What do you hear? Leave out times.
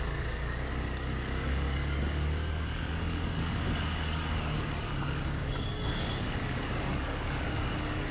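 Motorcycle engine running with wind and road noise while riding, a steady low rumble.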